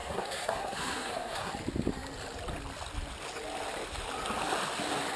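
Bow wave rushing and splashing along the hull of a small racing sailboat under way, in irregular surges.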